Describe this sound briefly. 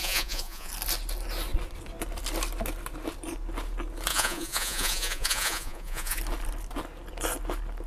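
Raw iceberg lettuce bitten and chewed close to the microphone: crisp crunching in repeated bouts of louder bites between stretches of chewing.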